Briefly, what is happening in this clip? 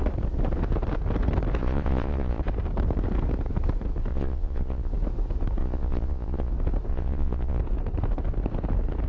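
Heavy wind buffeting the microphone of a bass boat running at speed, with the outboard motor and water rushing past the hull underneath.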